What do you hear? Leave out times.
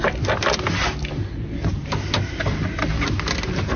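Plastic cam belt cover on a Fiat Ducato engine knocking and scraping against the engine as it is worked loose by hand.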